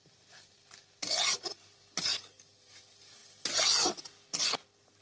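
Spatula scraping and stirring potatoes and fenugreek leaves in a large metal kadhai, about four scraping strokes, with faint sizzling between them as the last water is cooked off.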